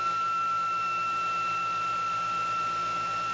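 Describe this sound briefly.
Benchtop DC motor and coupled ReGenX generator running steadily at speed with the generator on load.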